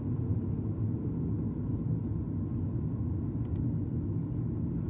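Cabin noise inside a Boeing 737 MAX 8 in flight: a steady low rumble of engines and airflow, heard from a window seat.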